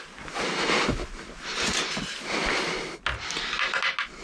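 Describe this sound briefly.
Screwdriver working out the small screws of the fork covers on a Xiaomi M365 electric scooter: irregular light clicks and scrapes of the bit in the screw heads.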